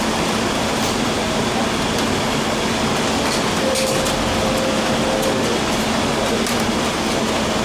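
Steady background hiss with a constant low hum, the even noise of a ventilated show barn. A short steady tone sounds about four seconds in, with a few faint clicks around it.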